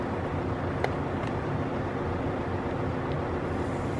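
Steady background hiss and low rumble, with a couple of light plastic clicks about a second in as the clear protective film on a small plastic speaker is handled and peeled.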